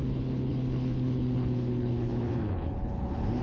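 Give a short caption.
Suzuki GSX-R1000 sport bike's inline-four engine heard from the rider's seat, its pitch sinking slowly as the bike rolls off and slows.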